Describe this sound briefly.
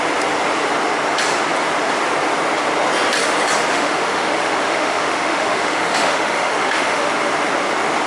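Steady running noise of a parked coach bus, an even hiss with a faint hum underneath, broken by a few short light clicks or taps.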